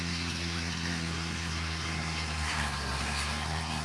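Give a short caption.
John Deere 8100 tractor's six-cylinder diesel engine running under load while hauling a full trailer of sugar beets, its pitch shifting up and down.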